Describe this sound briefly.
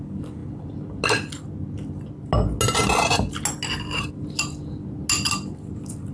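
Metal spoon clinking and scraping on a plate as food is scooped up, a dozen or so separate strokes at irregular intervals, with chewing between them. A faint steady hum lies underneath.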